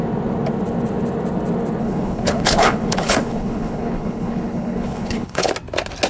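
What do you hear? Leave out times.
Floppy disk handling on an Agilent 4395A network analyzer.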